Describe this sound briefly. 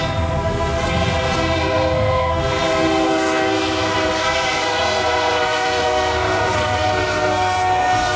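Multi-tone air horn of Union Pacific freight locomotive UP 5866, a GE unit leading a manifest train, sounding long chord blasts with brief breaks between them: the warning for a grade crossing. A low rumble of the train runs underneath.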